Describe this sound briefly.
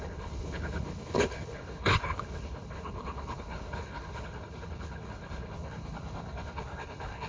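Wolfdogs panting with open mouths, short of breath from running around.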